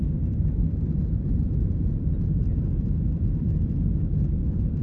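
Boeing 737-800 jet engines and rushing airflow, heard inside the passenger cabin during the climb after takeoff: a steady, deep roar with no change.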